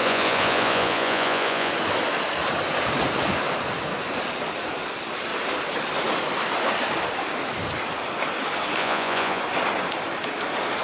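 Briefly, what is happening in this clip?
Sea waves washing against the shore, with wind.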